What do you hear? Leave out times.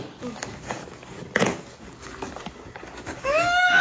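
A cardboard shipping box is pulled open, with rustling, clicks and a couple of sharp tearing strokes.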